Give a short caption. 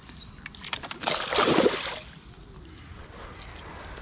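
Water splashing and sloshing as a hooked pike is drawn into a landing net and the net is lifted from the water, in several bursts.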